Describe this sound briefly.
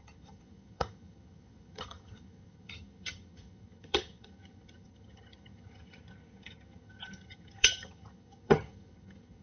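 Sparse, irregular clicks and taps of a computer keyboard and mouse, with a handful of sharper knocks, over a faint steady low hum.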